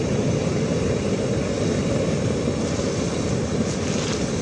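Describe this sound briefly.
A pot of fish soup boiling steadily, with a constant bubbling hiss.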